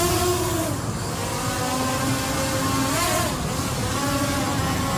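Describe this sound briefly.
Multilaser Falcon 4K GPS drone in flight, its propellers buzzing steadily, the pitch swelling up and back down a few times as it is steered.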